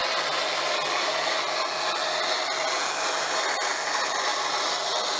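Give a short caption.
ESU V200 model diesel locomotive running with its coaches on the model railway: a steady rushing noise from its sound decoder and wheels rolling on the track, with a faint low throbbing hum underneath.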